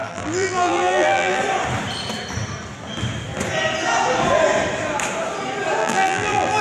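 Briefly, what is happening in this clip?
Basketball game in play in a gym: a ball bouncing on the hardwood floor among players' and spectators' shouts, all echoing in the large hall.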